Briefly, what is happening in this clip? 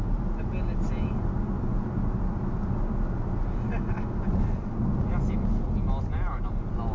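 Inside the cabin of a MK7 Volkswagen Golf R under way: the steady drone of its turbocharged four-cylinder engine mixed with road and tyre noise.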